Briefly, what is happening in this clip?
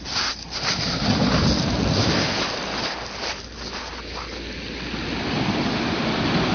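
Small waves of surf washing in and out over a shingle beach, a steady hiss of breaking foam over pebbles.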